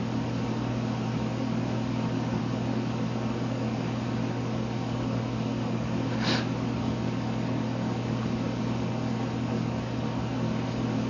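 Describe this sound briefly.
Steady low hum over a faint hiss (room tone).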